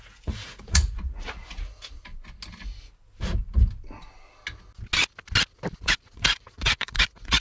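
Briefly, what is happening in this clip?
Socket ratchet clicking as the casing bolts around a manual gearbox are undone, with clinks of steel bolts.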